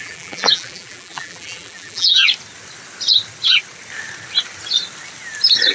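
Sparrows chirping in the garden trees: short, high chirps at irregular intervals, often less than a second apart.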